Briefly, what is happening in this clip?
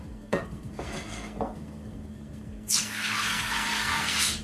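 Aerosol can of shaving cream spraying foam.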